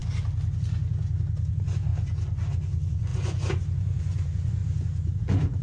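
A motor running steadily, a low drone with a fast even pulse, and one sharp click about five seconds in.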